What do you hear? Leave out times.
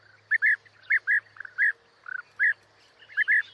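European bee-eater calling.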